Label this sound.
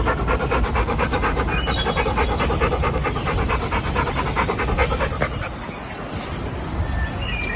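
dog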